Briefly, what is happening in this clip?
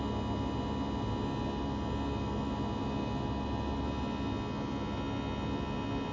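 Airbus A320 jet engines at climb thrust just after takeoff, heard from inside the cabin beside the wing: a loud steady drone with a few held tones.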